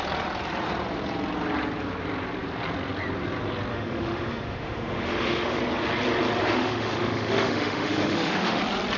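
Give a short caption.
Three Yakovlev Yak-52TW aerobatic planes, with Vedeneyev M-14P nine-cylinder radial engines, droning together as they pull through a formation loop.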